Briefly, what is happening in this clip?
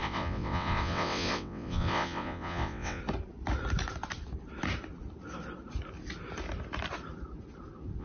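Hands handling a plastic DVD case: light rustling and clicking, with two sharp clicks.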